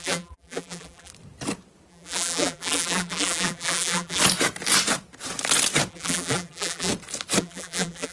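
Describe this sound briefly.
Thick slime being poked and squeezed by hand, giving dense runs of rapid crackling and popping clicks.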